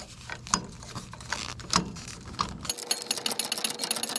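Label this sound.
ratchet wrench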